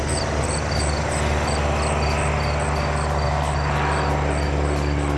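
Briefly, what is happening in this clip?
An engine running steadily with a deep hum and a hiss.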